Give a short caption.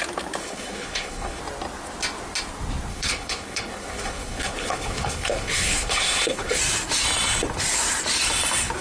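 Air pump inflating a mobility scooter's front inner tube, heard as irregular rubbing and scraping with scattered clicks.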